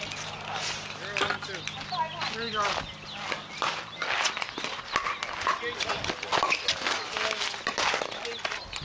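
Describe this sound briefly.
Paddles striking a plastic pickleball, sharp pops in quick runs during rallies, with the ball bouncing on the hard court between hits.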